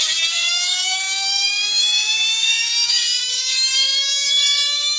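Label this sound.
pulse motor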